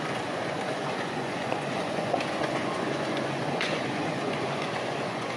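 Steady outdoor background hiss, with two short sharp clicks about two and a half and four seconds in.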